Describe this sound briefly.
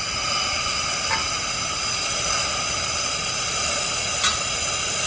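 Camping lantern burning with a faint steady hiss.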